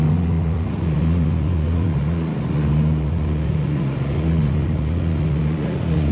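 Steady drone of a light aircraft's engine and propeller heard inside the cabin, a low hum with a steady higher tone above it.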